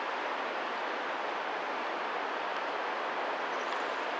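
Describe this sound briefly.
Steady, even rushing noise of air in paramotor flight at altitude, with no distinct engine note.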